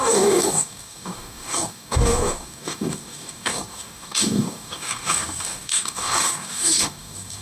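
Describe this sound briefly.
A person biting into and chewing a piece of kebab wrapped in flatbread close to the microphone.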